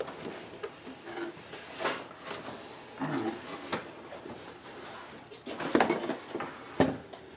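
Cardboard box and packing material being handled: rustling, scraping and scattered knocks as the 3D printer frame is worked out of the box by hand. The loudest clatter comes about two-thirds of the way through.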